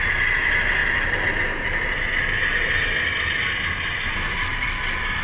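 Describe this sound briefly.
An HO-scale Athearn PRR RS-3's MRC 1820 DCC sound decoder plays a steady diesel engine sound over the low rumble of the model's motor and wheels on the track.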